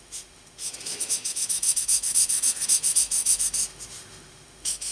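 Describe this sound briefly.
Felt-tip marker scribbling on cardstock in quick, short back-and-forth strokes, colouring in a stamped image roughly.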